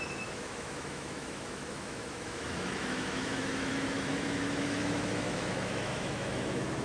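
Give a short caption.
Road traffic going past close by.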